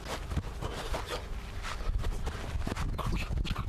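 Sparring in the middle of a boxing round: many short hits and scuffs from gloves and feet, with hard breathing from the fighters, over a steady low rumble on the microphone.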